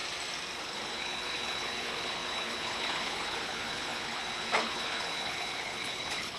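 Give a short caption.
Flying-swing amusement ride machinery running with a steady mechanical rattle and whir.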